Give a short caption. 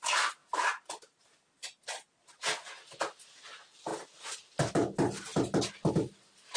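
Steel trowel scraping and slapping mortar, scooped from a plastic bucket and spread on the back of a ceramic wall tile, in short separate strokes.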